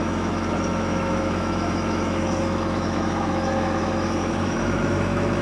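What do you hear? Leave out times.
Compact diesel tractor engine running steadily while pulling a small row planter through tilled soil.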